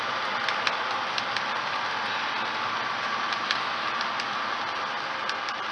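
HO-scale model freight cars rolling past on the track: a steady rolling rush with irregular sharp clicks from the wheels on the rails, beginning to fade near the end as the last car goes by.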